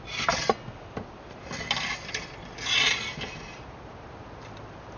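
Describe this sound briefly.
Camp gear being handled and set down: a run of short rustles and light metallic clinks in several bursts.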